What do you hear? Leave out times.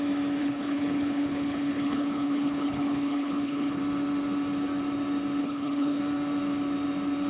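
Electric stand mixer running steadily, its whisk beating eggs and sugar into a foam; an even motor hum that holds one pitch throughout.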